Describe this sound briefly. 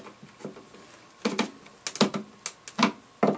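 A flathead screwdriver prying and twisting between a Smart Forfour headlight's plastic lens and its housing, giving many irregular clicks and knocks as the heat-softened mastic sealant lets go and the lens starts to come away.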